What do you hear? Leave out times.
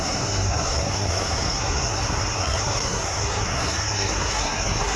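Steady high-pitched insect chorus, like crickets, over a constant low rumble, with a few faint clicks of footsteps on stone steps.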